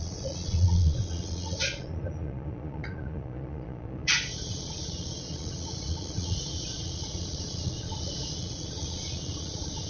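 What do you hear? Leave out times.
Excavator's diesel engine running steadily, heard from the cab, with a steady hiss over it and a few short knocks and clicks.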